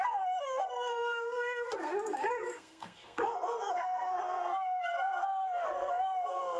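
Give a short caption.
Greyhound howling in long, wavering cries that glide up and down in pitch.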